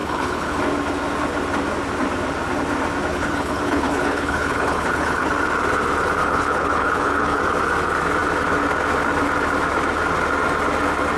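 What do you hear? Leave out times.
Supermax G-2238 geared-head engine lathe running with its chuck spinning: a steady whine of several tones from the headstock gearing over a low motor hum.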